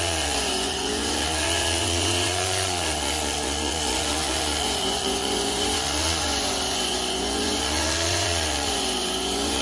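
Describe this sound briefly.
Two-stroke chainsaw ripping lengthwise along a log under load, its engine pitch wavering as the chain bites.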